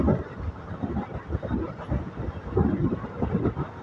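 Express passenger train running, heard from aboard a carriage: a steady low rumble of wheels on the track, with uneven rattling and knocking.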